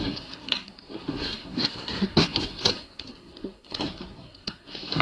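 Rubber water hose being pushed and worked through a hole in the plastic detergent-drawer housing of a washing machine: irregular scraping, rubbing and light knocks of rubber against plastic.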